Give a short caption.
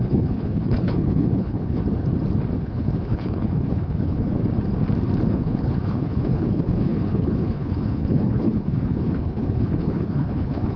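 Wind rushing over a handlebar-mounted GoPro Hero 2 on a moving bicycle.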